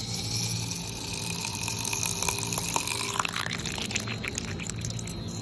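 Sucker-rod oil well running at the wellhead: the polished rod strokes through the stuffing box over a steady low hum. About halfway through, a stretch of rapid clicking and crackling comes in, with a short rising squeak.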